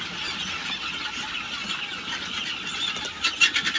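Dense, steady chorus of many young guinea fowl keets peeping. A run of quick clicks and rustles joins in near the end.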